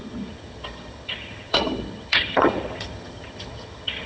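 Snooker break-off: the cue tip strikes the cue ball with a sharp click, then about half a second later two more sharp clacks as the cue ball hits the pack of reds and the balls knock together.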